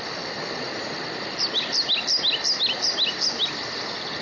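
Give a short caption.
A bird calling in three quick runs of about six to eight sharp, falling notes, over a steady high-pitched drone of insects.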